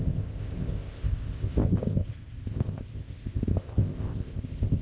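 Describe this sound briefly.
Wind buffeting an action camera's microphone: a loud, steady low rumble with gusty swells.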